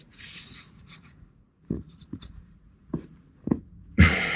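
A wrench and gloved hands working a spin-on oil filter tight under a car: soft scraping, then several light metal knocks spaced about half a second to a second apart. A louder breathy rush comes in near the end.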